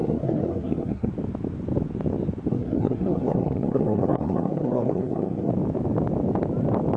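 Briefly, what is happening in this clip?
Wind buffeting the microphone.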